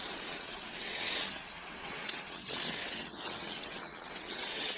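Steady hiss of water from a garden hose spraying over tall grass.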